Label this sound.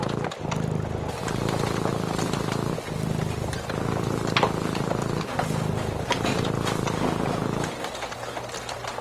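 cat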